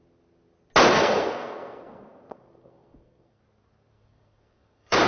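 Two shots from a .223 Remington 700 rifle, about four seconds apart, the second near the end; each rings off in a long fading echo, followed about a second and a half later by a faint sharp tick.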